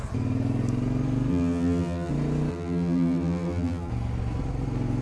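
Triumph America motorcycle's parallel-twin engine pulling away, its pitch climbing slowly. About three and a half seconds in the pitch drops sharply as it shifts up a gear, then it runs on steadily.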